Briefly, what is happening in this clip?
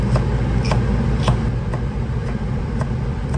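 Chef's knife cutting leafy green vegetable stems on a wooden cutting board.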